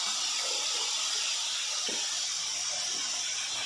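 Vegetables sizzling in hot oil in an aluminium kadhai, a steady hiss, with a few faint scrapes of the spatula in the pan.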